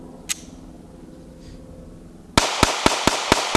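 Sig Sauer P365XL 9mm pistol fired in a rapid string: about eight shots at roughly four a second, starting a little past halfway. A single sharp click comes earlier.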